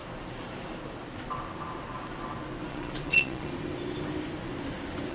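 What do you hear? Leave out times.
Small camera and phone handled in the hands.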